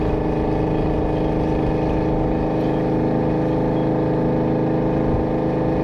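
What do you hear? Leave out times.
Detroit Diesel 12V71 two-stroke V12 in a Kenworth W900A running steadily under load while hauling a 40 ft container.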